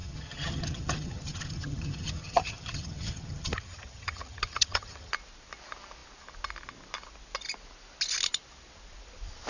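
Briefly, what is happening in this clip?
Hatchet blade splitting kindling on a wooden chopping block.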